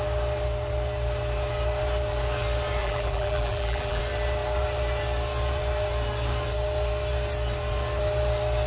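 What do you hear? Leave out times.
Table saw and two-stage dust collector running together in a steady, unbroken drone with a constant hum while a long baseboard is ripped to width along the fence.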